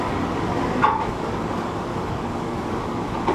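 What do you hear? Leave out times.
Steady rumble of machinery running in a large iron foundry hall, with a few sharp knocks scattered through it.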